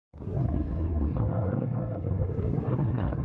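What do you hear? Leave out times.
Strong wind buffeting the microphone, mixed with ocean surf breaking and washing onto a sandy beach.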